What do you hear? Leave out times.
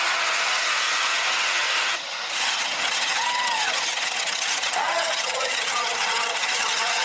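Multi-engine modified pulling tractors running flat out under load, a loud, dense engine roar whose low pitch wavers as the engines labour.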